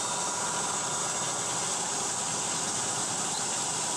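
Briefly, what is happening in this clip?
CNC mill spindle running as a twist drill cuts into aluminium bar under flood coolant: a steady whine over the hiss of cutting and coolant spray. The high cutting sound eases briefly a few times.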